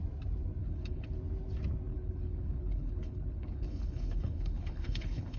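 Car interior noise while driving slowly on a wet street: a steady low rumble from the engine and tyres, with scattered faint ticks.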